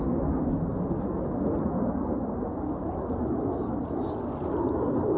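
CF-18 Hornet's twin General Electric F404 turbofan engines running in flight, a loud, steady low rumble that grows a little louder near the end.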